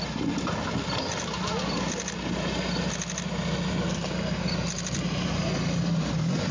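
Modified Suzuki Samurai's engine running under load as the 4x4 crawls up a steep dirt slope, the revs rising and falling in the last second or so.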